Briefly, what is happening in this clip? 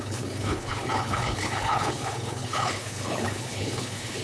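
Wooden spatula stirring and scraping a sautéed meat, garlic and shallot mixture in a nonstick wok, with a light sizzle of frying.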